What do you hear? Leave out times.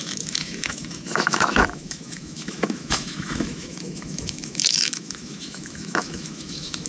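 Fresh green pea pods being split open and shelled by hand: irregular crisp snaps and tearing of the pods, scattered through the quiet.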